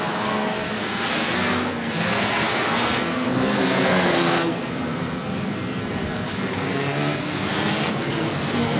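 Engines of a large pack of banger racing cars running together as they round a bend, many engine notes overlapping and rising and falling in pitch.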